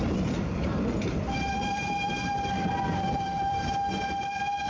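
Passenger coaches rolling past on the rails, then about a second and a half in a steam locomotive's whistle sounds one long, steady blast at a single pitch.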